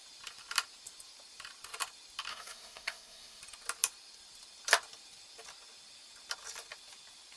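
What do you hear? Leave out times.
Scattered light clicks and taps of hard plastic trim and a small hand tool as an instrument cluster is fitted into a BMW E30 dashboard.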